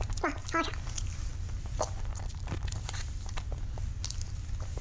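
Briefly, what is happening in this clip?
Close-up eating sounds: a metal fork scraping and tapping in a foil dessert cup while soft cream dessert is chewed.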